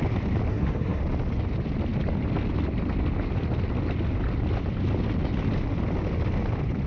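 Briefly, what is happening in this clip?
Steady wind noise from the rushing airflow of a hang glider in flight buffeting the microphone: a constant low rumble with hiss above it.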